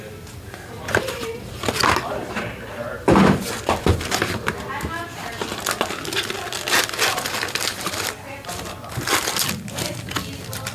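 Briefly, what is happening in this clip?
Foil trading-card pack wrappers crinkling and tearing as packs are opened, with scattered faint rustles and light taps as the packs and cards are handled.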